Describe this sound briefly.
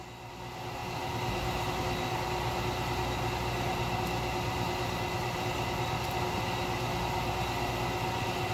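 Electric angle grinder with a sanding disc sanding a pine tabletop, its motor whine wavering in pitch as it is pressed and moved across the wood.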